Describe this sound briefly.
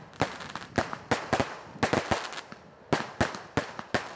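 Aerial fireworks firing from the ground and bursting overhead.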